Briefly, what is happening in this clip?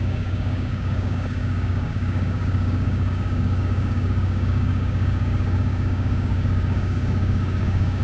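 Steady low rumble and hum of a moving JNR 12-series passenger coach, heard from inside at an open window, with a faint steady whine above it.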